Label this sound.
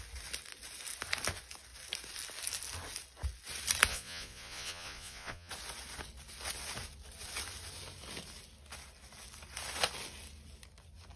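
plastic packaging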